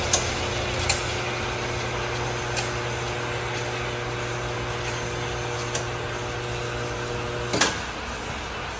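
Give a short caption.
Hardinge HL-BK toolroom lathe running under power on its variable-speed drive: a steady hum with a few steady whining tones and some light clicks.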